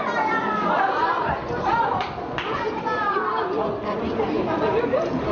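Several people chattering at once, voices overlapping with no single speaker standing out. Two sharp clicks come about two seconds in.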